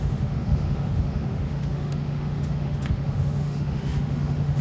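A steady low hum and rumble in the background, with a few faint light clicks from small metal carburetor parts and a gasket being handled and fitted by hand.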